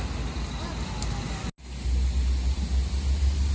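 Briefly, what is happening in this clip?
Diesel coach engines idling close by.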